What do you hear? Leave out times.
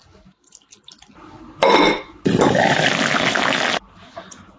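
Cooking sounds in short bursts with brief pauses: minced garlic and sliced bird's-eye chillies sizzling in oil as a spatula stirs them, and utensils knocking on pots and pans.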